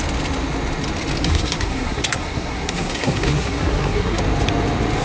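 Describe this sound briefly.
Car driving along town streets, its engine and tyre rumble heard from inside the cabin.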